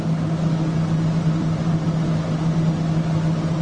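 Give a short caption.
Steady low drone of kitchen machinery, with a strong hum and a fainter hum an octave above it over an even rushing noise.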